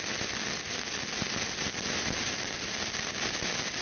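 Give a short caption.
Burning fuse hissing and sputtering steadily, with a dense scatter of fine crackles and a few sharper pops.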